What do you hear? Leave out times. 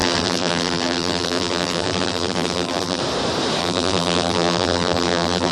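Steady rush of ocean surf along the beach, mixed with wind buffeting the microphone.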